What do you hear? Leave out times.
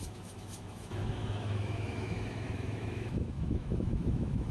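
An electric motor blowing air.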